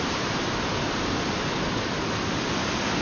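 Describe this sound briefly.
Fast mountain river rushing over boulders in whitewater rapids.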